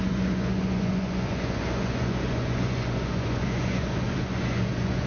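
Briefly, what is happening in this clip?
Single-engine light aircraft's piston engine and cabin noise heard from the cockpit while landing: the engine runs steadily.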